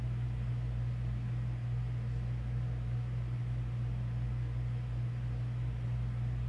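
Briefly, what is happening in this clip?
A steady low hum with faint hiss that stays unchanged throughout, with no other events.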